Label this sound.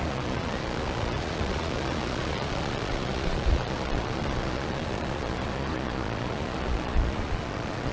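stream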